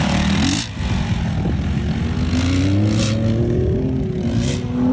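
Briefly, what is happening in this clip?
A vehicle engine revving on sand dunes, its pitch rising and falling.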